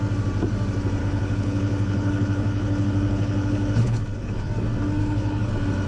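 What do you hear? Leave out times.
Compact tractor's diesel engine running steadily, with a higher hum that comes and goes as the front loader's hydraulics and quick coupler are worked.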